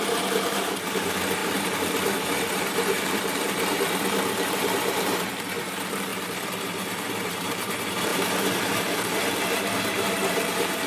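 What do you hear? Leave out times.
Metal lathe running, its tool cutting a screw thread along a steel bar.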